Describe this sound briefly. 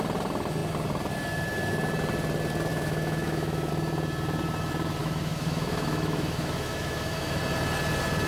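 Helicopter in flight, heard from inside the cabin: steady engine and rotor noise with a thin, high steady whine over it.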